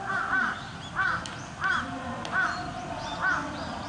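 A crow cawing over and over, about seven harsh caws a little under a second apart. A single sharp click comes about a second in.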